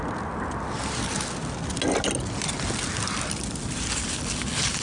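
Dry grass rustling and crackling as a hand reaches into it, with a few short crackles over a faint outdoor hiss.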